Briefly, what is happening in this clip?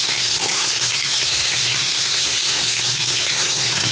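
Flour-coated chicken pieces deep-frying in oil in a steel pan: a steady sizzle, with scattered short clinks as a metal spoon turns the pieces over.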